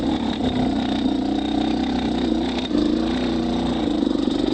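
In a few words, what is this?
dirt bike engine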